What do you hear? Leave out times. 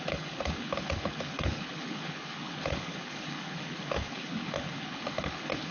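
Drumsticks playing a rudimental snare solo on a rubber practice pad: a dense, steady stream of sharp strokes with louder accented hits and flams (flamacues) at about 95 beats per minute. A steady rush of stream water runs underneath.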